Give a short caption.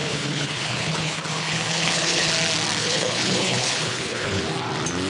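Several small demolition-derby cars running together on a dirt track, their engines revving and dropping over one another.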